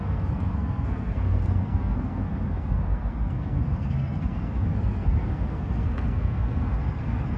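Outdoor urban ambience: a steady low rumble with a few faint ticks.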